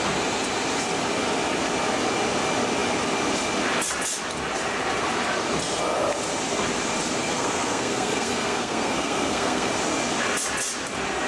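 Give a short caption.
NAVONA automatic shopper-bag making machine running: a loud, steady mechanical noise from its conveyors and folding-gluing stations.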